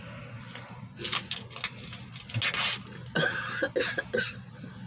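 A person coughing in short bursts, loudest in a cluster of several quick coughs in the second half.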